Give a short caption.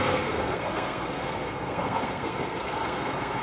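A forklift running as it manoeuvres.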